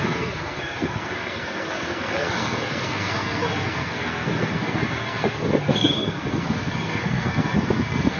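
Small motorcycle engine running steadily as the bike rides slowly along a street, with traffic and street noise around it.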